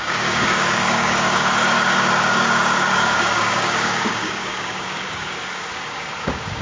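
Steady vehicle noise with a low hum, louder for the first four seconds and then easing off, with a single click near the end.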